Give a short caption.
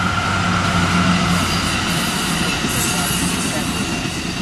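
Amtrak passenger train with bi-level stainless-steel cars approaching and passing at speed.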